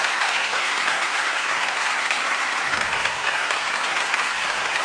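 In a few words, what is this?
audience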